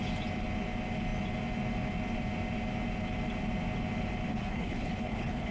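Steady mechanical hum and hiss with a few faint held tones, unchanging throughout.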